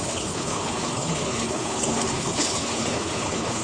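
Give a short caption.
Twin-shaft shredder's toothed cutter discs turning and tearing through fabric: a steady, dense grinding with constant fine crackle and no pauses.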